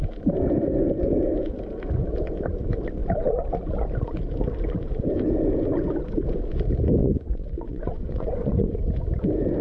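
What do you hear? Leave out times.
Muffled underwater sound from a camera held below the surface on a drift snorkel.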